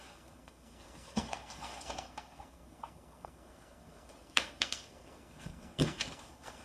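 Scattered short clicks and rustles as a working cocker spaniel puppy takes treats from a hand and shifts about on a lap and tiled floor, with a few louder snaps around the middle.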